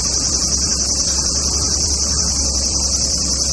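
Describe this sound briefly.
Steady high-pitched chorus of singing insects.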